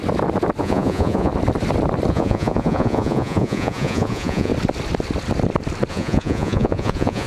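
Wind buffeting the microphone hard, with water rushing and splashing along the hull of a small sailboat under way.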